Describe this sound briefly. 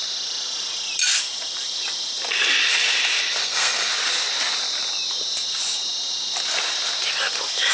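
A steady, high-pitched chorus of insects, with sharp knocks and clicks now and then.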